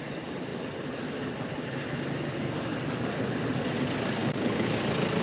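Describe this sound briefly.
A steady mechanical hum, like an engine or machine running, that grows gradually louder.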